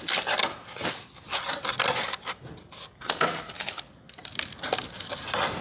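Fingers pressing and crumbling dry, lumpy soil around a seedling's stem in a cut-down plastic container: close, irregular crunching and scraping, with a few sharper crunches.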